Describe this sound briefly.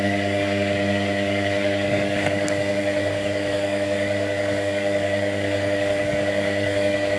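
Indesit Innex front-loading washing machine's drum motor running as the drum turns a heavily sudsed load during the wash, a steady hum with a faint whine.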